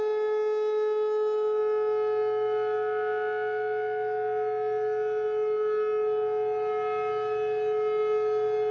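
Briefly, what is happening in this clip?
Federal Signal Thunderbolt 1000A blower-driven outdoor warning siren sounding its steady alert tone, holding one pitch at full speed.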